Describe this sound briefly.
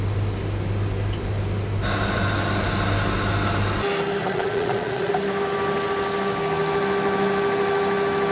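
Cafina self-serve coffee machine starting a cappuccino.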